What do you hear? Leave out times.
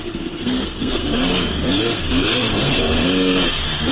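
Dirt bike engine being ridden, its pitch repeatedly rising and falling with throttle and gear changes.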